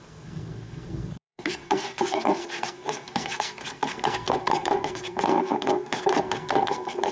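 A metal spoon beating egg yolks and grated parmesan in a stainless steel bowl: quick clinks and scrapes against the bowl, several a second, with the bowl ringing, starting about one and a half seconds in and stopping near the end.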